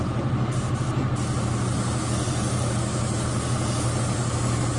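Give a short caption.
Airbrush spraying paint with a steady hiss: a few short spurts.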